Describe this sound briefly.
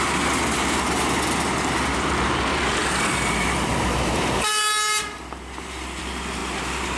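Heavy diesel trucks driving past close by, with a steady low engine rumble and tyre and traffic noise.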